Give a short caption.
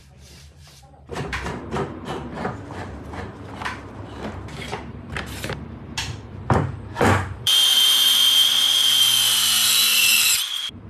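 Woodworking power tools: a compact circular saw finishing a cut.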